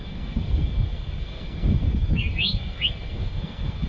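A bird calling three short rising chirps in quick succession about two and a half seconds in, over a steady low rumbling noise.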